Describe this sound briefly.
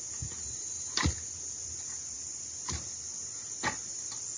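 Clamshell post-hole digger blades being driven into dry, grassy soil.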